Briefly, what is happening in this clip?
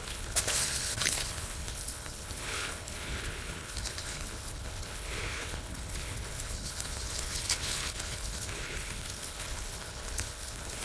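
Sausages sizzling on a stick over glowing embers: a steady hiss with small crackles and pops, and a few louder rustling swells as they are handled.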